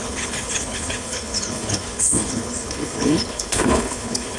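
Honeybees buzzing steadily around an opened hive, with one sharp knock about three and a half seconds in as a wooden hive frame is handled.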